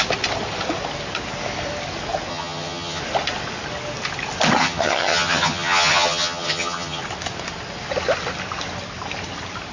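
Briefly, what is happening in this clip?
Water splashing and sloshing as people wade and move their hands through a shallow creek. It comes in irregular spells over a faint steady trickle.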